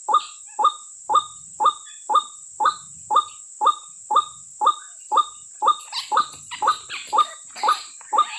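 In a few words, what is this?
waterhen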